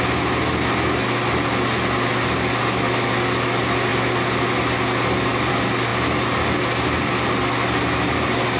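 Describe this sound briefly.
Steady low machine hum of a fan or appliance running.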